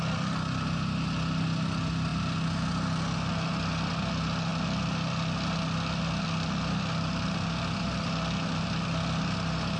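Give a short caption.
Hovercraft's Honda 690 V-twin engines running steadily at cruising speed, a loud, even drone with a rush of air and spray, the craft travelling at about 45 km/h over open water.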